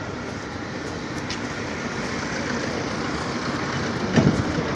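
Steady outdoor street noise, a continuous rumble and hubbub, with a brief louder burst about four seconds in.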